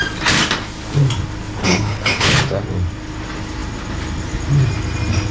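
Metal clatter of an ambulance stretcher being raised, its aluminium frame and folding legs clanking as they lock into place: three sharp bursts, about half a second, two seconds and two and a half seconds in.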